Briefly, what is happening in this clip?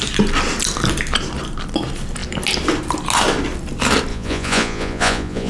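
Close-miked biting and chewing of chocolate-covered marshmallows, with the chocolate coating crackling in short clicks.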